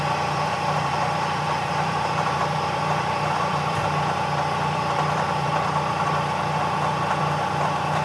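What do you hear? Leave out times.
Milling machine spindle running steadily at its low speed, turning a coaxial centering indicator, a steady mechanical hum.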